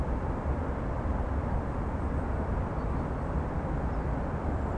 Lithuania, Vilnius, cityscape in green area
Vilnius district municipality, Lithuania, 6 November